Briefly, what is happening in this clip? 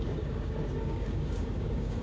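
Kawasaki C151 metro train heard from inside a passenger car as it pulls out of a station: a steady running rumble with a faint held tone above it.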